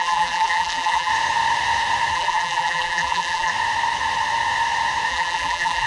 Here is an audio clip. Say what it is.
Soundscapes > Urban
wind through the antennas day ambience 1
Northern Cross Radio Telescope ambience recorded with zoom h6 at Medicina Radio Observatory
ambience, antenna, antennas